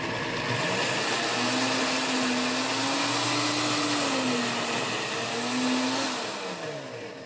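Countertop blender running on its puree setting, chopping and churning soaked sea moss. The motor's pitch wavers up and down as the load shifts, then the blender runs down and stops near the end.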